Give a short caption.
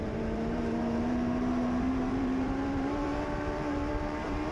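A dwarf race car's motorcycle engine heard from inside the car, at racing speed on a dirt oval. The pitch climbs steadily along each straight.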